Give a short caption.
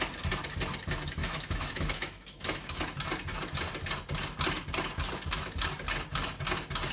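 The freshly oiled Wilesco D16el model steam engine turned over by hand while cold.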